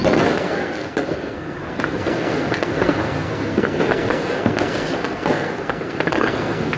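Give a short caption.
Many fireworks going off at once across the town: a continuous rumble and crackle of bursts with frequent sharper bangs.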